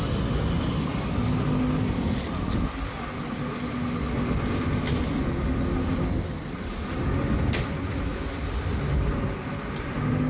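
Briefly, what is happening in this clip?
A boat engine running steadily: a loud, low hum whose pitch shifts a little up and down, with a few brief clicks over it.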